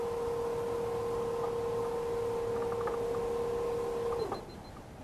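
Electric Bixpy jet motor on a kayak running with a steady high whine, then switched off about four seconds in, its pitch sliding down briefly as it stops.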